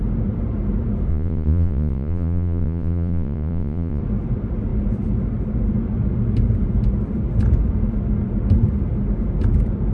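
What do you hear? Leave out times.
Steady low rumble of a car driving at highway speed on a snowy, slushy road, heard from inside the cabin. It is the mix of tyre and road noise with the engine, broken only by occasional faint ticks.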